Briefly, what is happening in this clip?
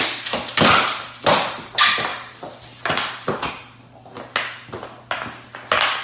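Hockey sticks clacking against each other and striking the puck and the hardwood floor in a scramble for the puck.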